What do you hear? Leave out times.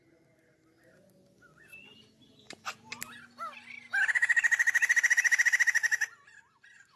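Caged poksay laughingthrush calling.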